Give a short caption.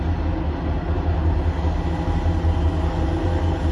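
A train approaching, its low rumble and steady hum growing gradually louder.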